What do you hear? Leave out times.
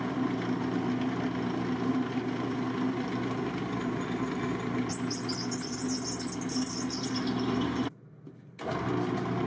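A drill press spinning a steel round bar while a handheld belt sander is pressed against it, grinding the bar's diameter down. The machines run steadily.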